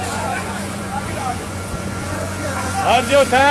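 Men's voices talking over a steady low hum, like a running engine, with a louder voice calling out about two and a half seconds in.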